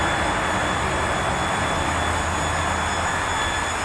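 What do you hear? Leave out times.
Steady road traffic noise from a busy multi-lane highway, a continuous hiss of passing cars.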